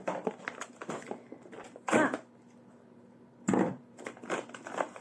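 Tissue paper rustling and crinkling as a small wrapped gift is handled, with two louder crinkles about two seconds in and near four seconds.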